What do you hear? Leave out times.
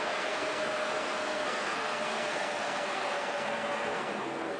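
ČD class 371 electric locomotive and its passenger coaches rolling past along a station platform, a steady electrical whine over the noise of wheels on the rails.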